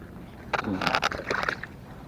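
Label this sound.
handling noise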